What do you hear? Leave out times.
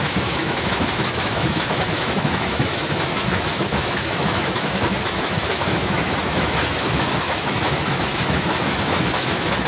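Heavy hailstorm: hail and rain pelting down hard, a loud, dense, steady hiss.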